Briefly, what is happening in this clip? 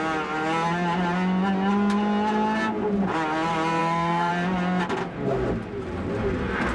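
Peugeot 206 rally car's engine heard from inside the cabin, revving hard and falling as the driver works through the bends.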